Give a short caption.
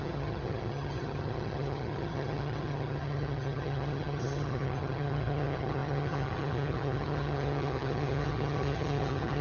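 Freight train of railway tank cars rolling past with the rumble and clatter of steel wheels on rail.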